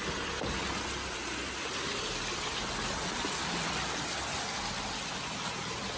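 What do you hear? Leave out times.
Mahindra Bolero pickup driving slowly along a muddy hill track, its engine running steadily under a haze of road and tyre noise.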